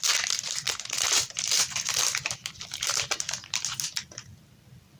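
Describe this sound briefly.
Foil Pokémon trading card booster pack being torn open and crinkled in the hands.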